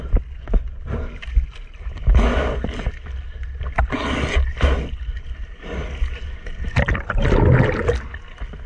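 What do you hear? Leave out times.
Seawater lapping and splashing against a soft-top surfboard, heard close on a camera mounted on the board's nose: irregular splashes throughout over a steady low rumble.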